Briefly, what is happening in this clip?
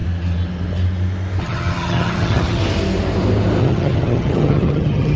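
Road traffic: a steady low engine drone from a motor vehicle on the move, with the noise of surrounding cars.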